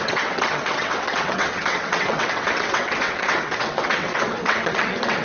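A small group of people applauding, many overlapping hand claps going on steadily.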